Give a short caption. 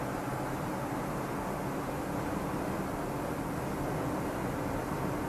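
Cabin noise of a Suzuki Dzire AGS cruising steadily in fifth gear at expressway speed: an even drone of engine and tyre/road noise that does not change.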